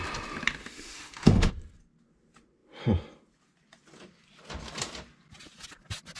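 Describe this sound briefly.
Rubber grout float scraping over ceramic wall tiles, pressing Mapei Flex Color CQ grout into the joints: a dense run of scrapes with many small knocks.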